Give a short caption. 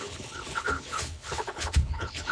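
Chickens clucking.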